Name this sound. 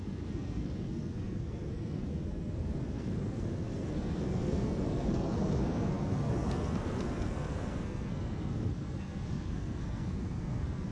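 wind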